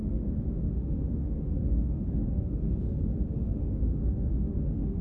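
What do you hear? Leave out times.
Airbus A319-112 cabin noise during the climb after takeoff, heard from a window seat: a steady low rumble of the CFM56 engines and rushing air, with a faint steady hum in it.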